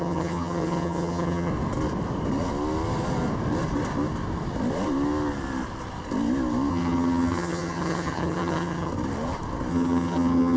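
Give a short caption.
300cc two-stroke dirt bike engine, heard close from the bike being ridden, its pitch rising and falling over and over as the throttle is opened and closed along the trail.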